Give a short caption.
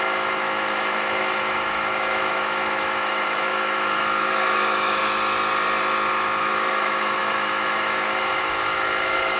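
Milling machine spindle running at about 3200 RPM on its VFD, an end mill cutting a full-width slot in a metal swage block by conventional milling. It makes an even whine of several held tones that does not change.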